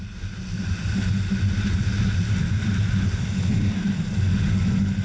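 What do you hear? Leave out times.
Electric longboard rolling on asphalt: a steady rumble of urethane wheels on the road mixed with wind buffeting the low-mounted action camera's microphone, with a faint high whine over it at times.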